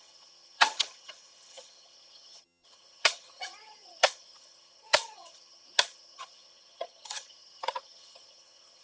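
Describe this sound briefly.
Machete chopping bamboo.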